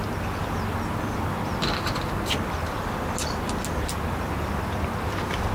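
Steady low outdoor rumble with a few faint, light clicks about halfway through as a bungee cord is handled.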